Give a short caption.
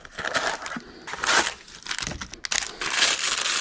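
Clear plastic packaging crinkling and rustling as a new cartridge oil filter and its O-rings are unwrapped.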